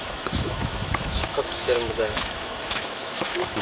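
Irregular soft footsteps and knocks on a path, with a brief faint voice in the distance a little before halfway.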